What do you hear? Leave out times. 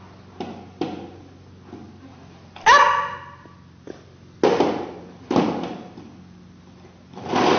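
A toddler's short vocal sounds.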